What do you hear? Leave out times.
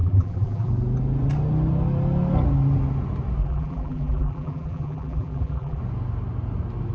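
2019 Audi RS3's turbocharged five-cylinder engine heard from inside the cabin, running through its Audi Sport exhaust with no particulate filter or secondary cat.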